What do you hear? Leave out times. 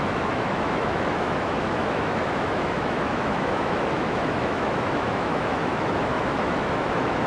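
Steady, even rushing hiss of steam venting under pressure from a fumarole.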